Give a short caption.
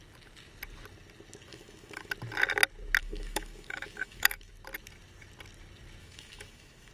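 Underwater sound picked up through a GoPro's waterproof housing at depth: scattered sharp crackling clicks.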